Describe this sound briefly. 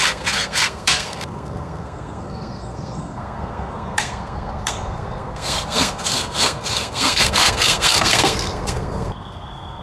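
Bow saw cutting through a dead branch with fast, regular back-and-forth strokes, in two spells.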